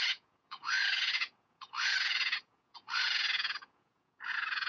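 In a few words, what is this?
vulture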